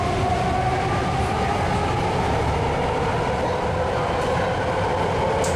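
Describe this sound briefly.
BART Fleet of the Future car pulling out of a station and accelerating in a tunnel.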